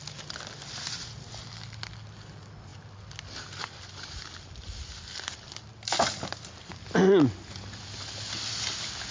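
Dry grass and dead brush rustling and crackling as dead branches are handled and walked through, with a sharp crack about six seconds in. Just after it comes a short, loud sound that falls in pitch, then a longer rustle near the end.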